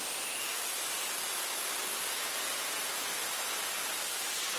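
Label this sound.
car engine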